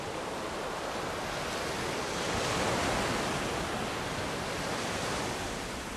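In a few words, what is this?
ocean waves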